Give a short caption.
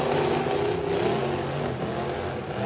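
Several demolition derby cars' engines revving hard, over and over, as the cars spin and ram in the dirt arena. Their pitch keeps rising and falling, with several engines heard at once.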